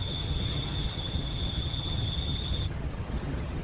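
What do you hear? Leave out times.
Steady hiss from a Bushnell Trophy Cam trail camera's built-in microphone.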